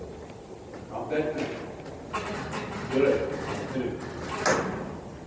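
Indistinct speech: a voice says two short phrases that cannot be made out, with one sharp click about four and a half seconds in.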